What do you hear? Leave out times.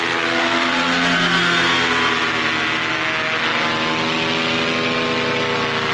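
Small propeller aircraft's engine running loud and steady as it flies past low, its pitch slowly sliding up and down.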